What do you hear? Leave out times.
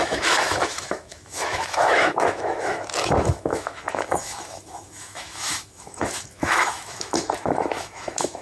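Pages of thick magazines being turned and handled: irregular papery rustles and swishes.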